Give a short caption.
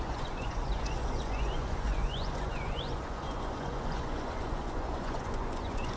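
Baitcasting reel cranked steadily to retrieve a square-bill crankbait, in two stretches with a short pause between, over running river water. A run of short high rising chirps comes along with each stretch of winding.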